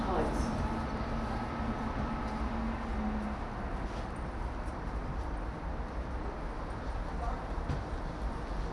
For my multi-channel work "Ringspiel", a sound piece about the Ringbahn in Berlin in 2012, I recorded all Ringbahn stations with a Soundfield Mic. What you hear is the station innsbruckerplatz in the afternoon in June 2012.